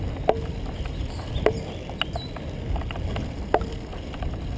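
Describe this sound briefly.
Bicycle climbing a paved road.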